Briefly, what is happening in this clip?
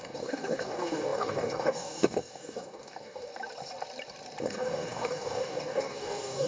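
A scuba diver's regulator breathing, heard underwater.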